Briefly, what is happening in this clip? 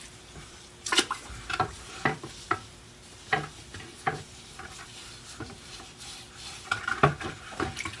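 Degreaser solution sloshing and dripping in a plastic bucket as a greasy metal transmission part is worked around in it by hand. Small splashes and drips come in two spells.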